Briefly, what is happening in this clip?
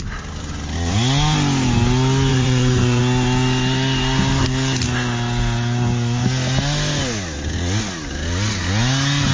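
Gas chainsaw cutting through fallen logs in four long passes, its pitch held steady under load and falling back to idle between cuts.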